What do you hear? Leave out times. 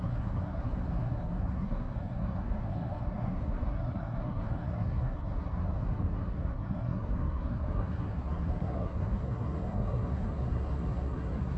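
Semi-truck diesel engine running loudly through loud exhaust pipes: a steady heavy rumble whose engine tones shift in pitch now and then.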